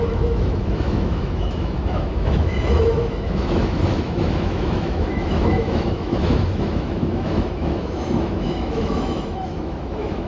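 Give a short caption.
R62A subway train running on the track: a steady low rumble of wheels on rails, with short wheel squeals breaking in again and again.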